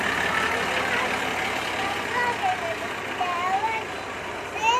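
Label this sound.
tractor engine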